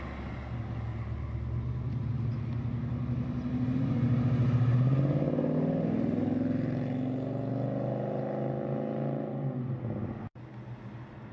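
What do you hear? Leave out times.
Fuel-injected LS1 V8 of a 1970 Pontiac GTO running at low speed with a deep rumble and two short revs. After a cut it accelerates away.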